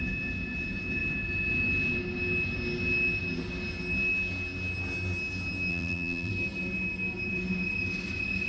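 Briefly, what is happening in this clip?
Freight train cars rolling past: a steady rumble of steel wheels on rail.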